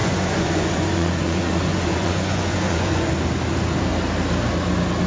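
Kubota DC-105X diesel rice combine harvester running steadily under load as it cuts and threshes rice: a continuous engine drone with the whirr of the threshing machinery, unbroken throughout.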